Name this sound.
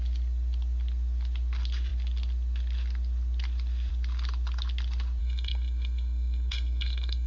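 food cutter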